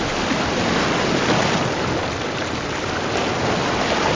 Valdivia, Chili - AMB LANCOYEN OCEAN WAVES ROCKS CLOSE 2 MS MKH MATRICED
This is a recording of a beach near to Loncoyén. Mics are pointed towards rocks, focused on waves splashes. I used Sennheiser MS microphones (MKH8050 MKH30) and a Sound Devices 633.